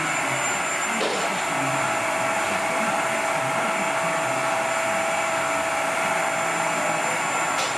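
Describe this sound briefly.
Vacuum cleaner running steadily with a constant whine.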